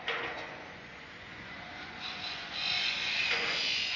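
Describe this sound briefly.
Wooden loading ramps knocking and scraping under a slowly rolling car.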